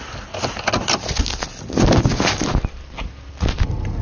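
Car key clicking and rattling in the ignition lock of an Audi A6 C5 as it is turned to the ignition-on position: a handful of short clicks, the loudest about two seconds in.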